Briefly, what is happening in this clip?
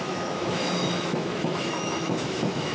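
London Underground Bakerloo line 1972 Stock train running in over the junction's pointwork, growing louder as it nears.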